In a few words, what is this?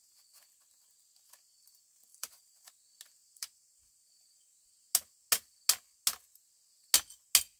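tool strikes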